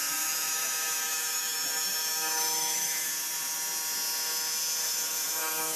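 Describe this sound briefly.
YAG laser cutting machine cutting sheet metal: a steady high hiss at the cutting nozzle over an even machine hum made of many steady tones.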